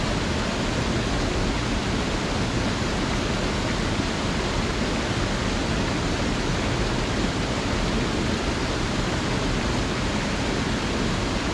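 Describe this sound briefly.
Small mountain creek's flowing water: a steady, even rush of noise that does not change.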